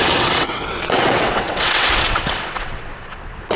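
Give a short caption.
A 4-inch Dynamite Fireworks Brick Breakers canister shell fired from a mortar tube: the fuse burning.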